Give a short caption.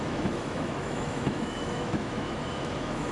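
A train moving slowly through the station, its wheels squealing high-pitched on and off over steady running rumble, with repeated clicks as the wheels cross rail joints.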